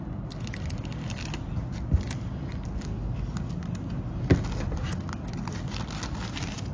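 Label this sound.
plastic bag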